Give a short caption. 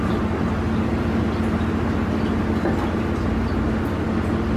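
Steady roar of a gas range, with light clicks of a metal spoon against the frying pan as an omelet is shaped.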